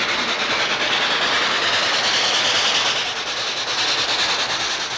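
Steam locomotive hauling passenger coaches past on a curve: a swelling then fading rush of steam and rail noise with a fast, even beat, loudest about two to three seconds in.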